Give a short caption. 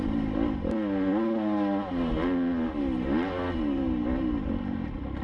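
Enduro dirt bike engine heard close up from the rider's helmet camera, revving up and down repeatedly as the throttle is worked over rough quarry track and steep climbs.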